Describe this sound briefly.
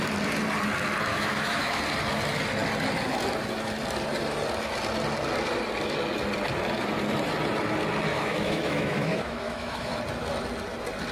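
HO-scale model trams (vintage Hamo and Mehano) running on metal track: a steady whir of small electric motors and rattle of wheels.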